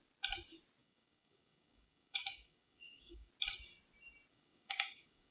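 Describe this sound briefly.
Computer mouse button clicks, about nine of them at irregular intervals, each a quick double tick of press and release.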